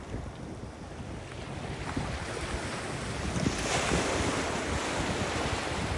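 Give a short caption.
Ocean surf: waves breaking and washing in, with wind buffeting the microphone.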